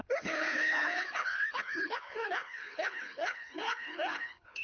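People laughing loudly: a sudden loud outburst, then a run of rhythmic laughing. A steady high beep starts near the end.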